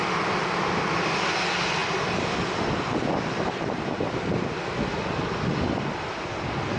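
Boeing 737-800's CFM56 jet engines running steadily at taxi power as the airliner taxis and turns away.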